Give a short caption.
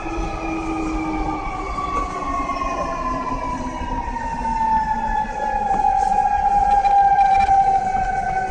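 Keio 1000 series train, renewed car, running: the VVVF inverter and traction motor whine, several tones together, falls steadily in pitch as the train slows, over wheel and rail rumble.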